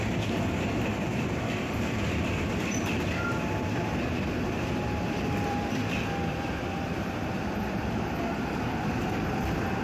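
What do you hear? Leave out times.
A moving tram heard from inside: a steady rumble of wheels on rails under a steady whine.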